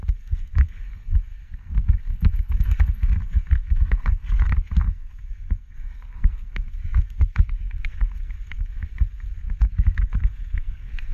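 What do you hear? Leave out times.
Action camera rattling loudly in its mount while a mountain bike rides fast down a rough trail: a constant clatter of rapid, irregular clicks and knocks over a heavy low rumble from the bumps.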